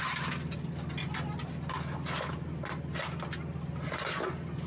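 Mercedes truck clutch pressure plate scraping and clanking against a metal oil basin as it is lifted and turned, in about seven short, sharp scrapes, over a steady low hum.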